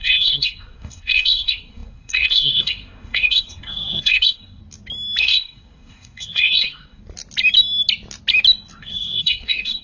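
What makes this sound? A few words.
tailorbird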